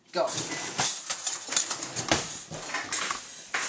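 A shouted "Go", then a rapid jumble of clatters, knocks and rustling as kitchen utensils, jars and bread packaging are grabbed and handled in a hurry.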